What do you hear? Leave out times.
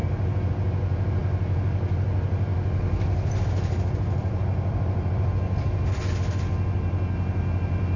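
Inside a 2010 New Flyer DE60LF articulated hybrid bus under way: a steady low drone from its Cummins ISL diesel engine and Allison hybrid drive. Several short hisses come and go over the drone.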